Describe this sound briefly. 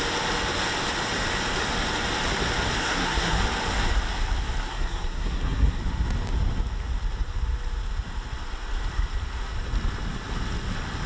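Kubota M6040SU tractor's diesel engine running steadily at idle, its tone shifting a few times.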